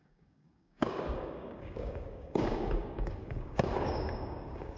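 Soft tennis rally: a rubber ball struck by rackets, about four sharp hits roughly a second and a half apart, each ringing on in the hall's echo. A brief high squeak comes a little after the middle.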